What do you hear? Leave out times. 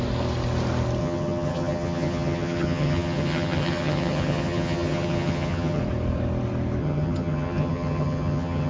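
Boat engine running steadily at an even, unchanging speed.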